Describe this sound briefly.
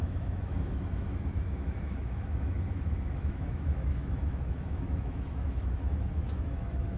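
Inside the passenger cabin of an ETR 104 electric regional train running at speed: a steady low rumble, with a few faint clicks.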